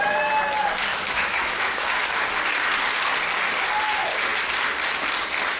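Theatre audience applauding, many hands clapping together, with a few voices calling out over it near the start.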